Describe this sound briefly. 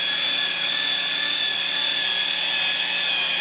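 Makita electric rotary polisher with a wool pad running at a steady speed, its motor giving a constant whine as the pad buffs a solid surface countertop to a gloss finish.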